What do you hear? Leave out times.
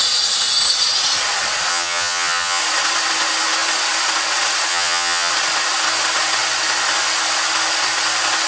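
A few light knocks.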